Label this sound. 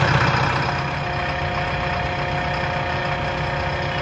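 backhoe loader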